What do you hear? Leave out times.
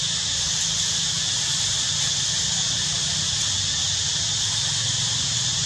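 Steady outdoor insect chorus, a constant high-pitched buzz, over a low steady rumble.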